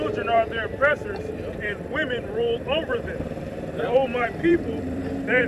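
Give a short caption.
A motor vehicle's engine running nearby.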